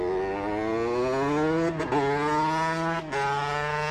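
Shifter go-kart engine accelerating hard, its pitch climbing and then dropping sharply at two upshifts, about two seconds in and again about a second later.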